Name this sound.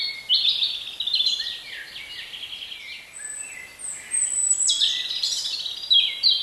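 songbird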